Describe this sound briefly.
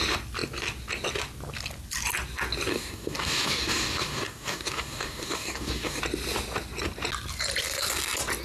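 Close-miked crunchy biting and chewing of raw fruit and vegetables: a steady run of crisp crunches and crackles, with some louder bites standing out.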